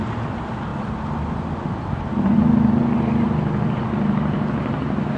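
A vehicle engine running with a steady low hum that grows louder a little over two seconds in, then eases off.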